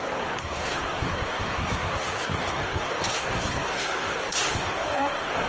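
Outdoor background noise with a low rumble on the microphone, and one sharp thump a little over four seconds in.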